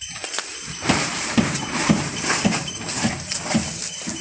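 Metal wheelbarrow clattering as it is wheeled and tipped to dump compost into a planting bed, with a run of hollow knocks about two a second.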